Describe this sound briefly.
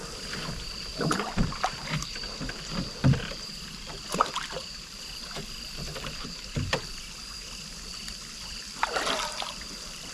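Water splashing as a small hooked catfish thrashes at the surface and is grabbed and lifted out of the pond.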